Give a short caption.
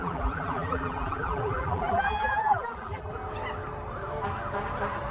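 Emergency vehicle siren: a slow wail dips and rises.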